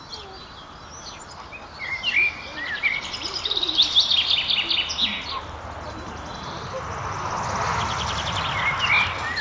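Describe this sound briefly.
A songbird singing in three bursts of rapid trills and short chirps.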